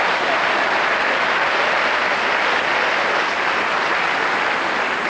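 Live studio audience applauding, a dense steady wash of clapping.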